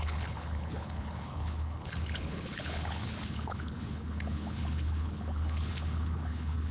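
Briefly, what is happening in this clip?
Rice leaves brushing and rustling against a handheld phone as it moves through the plants, with scattered crackles over a steady low rumble.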